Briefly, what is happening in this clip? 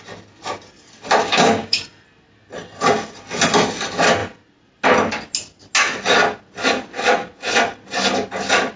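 Metal scraping and grating as a bolt on a gas stove's burner pipe is gripped with cutting pliers and twisted loose.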